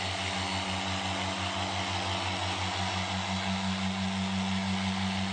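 Harbor Freight 6-inch variable-speed dual-action polisher running steadily at its highest speed setting, its foam pad buffing polish into car paint. A steady motor hum with a fast, even pulsing from the pad's orbit.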